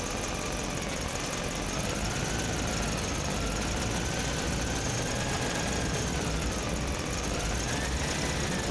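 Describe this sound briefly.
Engine running.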